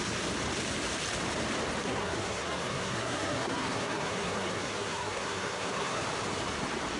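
Sea surf washing against shore rocks, with wind buffeting the microphone; a louder surge of wave wash comes about half a second in.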